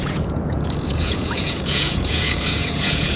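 Water sloshing and splashing against a kayak hull over a steady low rumble; a brighter, hissing wash of water comes in about half a second in.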